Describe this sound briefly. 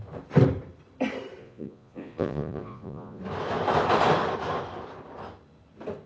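Knocks and clicks from a stainless side-by-side refrigerator's door being opened and things inside being handled.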